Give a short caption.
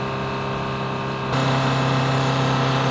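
An engine on the flight-line ground equipment running steadily at a constant speed: an even, pitched hum.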